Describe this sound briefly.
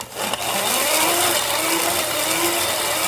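Hand-crank blender grinding dried pear skins into powder: a continuous whirr of blade and gearing.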